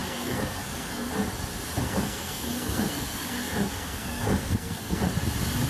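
Steam-hauled passenger train on the move, heard from an open carriage window: an irregular run of low knocks and clunks from the wheels and couplings over the track, with a steady hiss. The train is hauled by S&DJR 7F 2-8-0 steam locomotive no. 53809.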